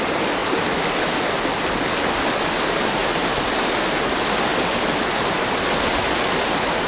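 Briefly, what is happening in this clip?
Shallow, fast river water rushing steadily over a riffle and around fallen logs: an even, unbroken rush.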